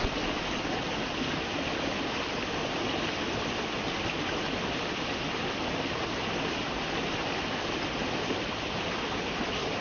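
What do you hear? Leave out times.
Stream water running steadily.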